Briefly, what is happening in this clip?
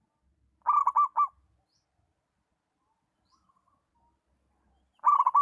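Zebra dove (perkutut) cooing.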